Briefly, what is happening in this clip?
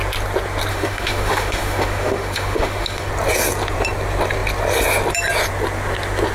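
Eating from a glass bowl of spicy broth with kelp and glass noodles: chopsticks click and scrape against the glass and the broth splashes.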